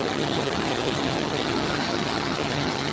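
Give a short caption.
Forest stream water running steadily over rocks, a continuous rushing.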